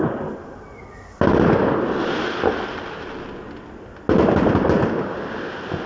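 Aerial firework shells bursting. There is one bang at the start, then two louder bangs about one and a half seconds in and just past four seconds in. Each of the louder bangs is followed by a crackle that fades over the next couple of seconds.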